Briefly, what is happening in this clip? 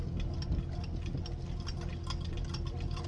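Squid-jigging machines running on a fishing boat, their reels and rollers making many irregular clicks and knocks over the steady drone of the boat's engine.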